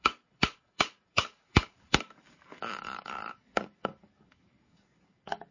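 Sharp taps, about three a second, of a screwdriver worked against the rubber seal that covers the vacuum pump sprocket on a BMW N54 engine's front cover. About halfway through comes a short scrape, then a few more knocks as the seal is pried out.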